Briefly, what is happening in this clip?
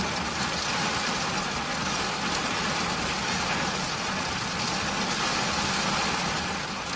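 Steady rain falling on a car's windscreen and body, heard from inside the cabin as an even hiss with a low, steady hum underneath. The rain swells and eases slightly now and then.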